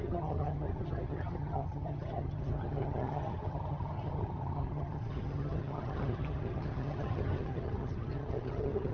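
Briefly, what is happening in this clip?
Pedestrians' voices chatting as they are passed, over a constant low rumble of wind on the microphone.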